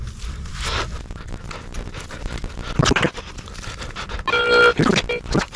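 Soil being dug and scraped with a few crunchy strokes, and a metal detector sounding a brief steady tone about four and a half seconds in, then a few short beeps near the end.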